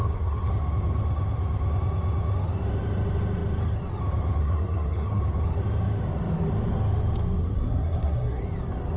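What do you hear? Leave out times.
Honda ST1300 Pan European motorcycle's V4 engine running under way, a steady low rumble with road noise.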